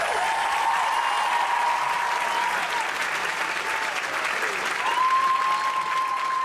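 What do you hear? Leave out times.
Hall audience applauding and cheering, with several long high cheers over the clapping.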